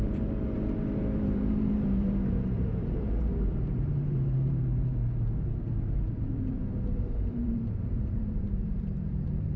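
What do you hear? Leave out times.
The turbocharged 2.0-litre four-cylinder engine of a VW Golf 7.5 GTI TCR, heard from inside the cabin during a fast track lap. Its note rises and falls repeatedly as the driver accelerates, lifts off, brakes and changes gears.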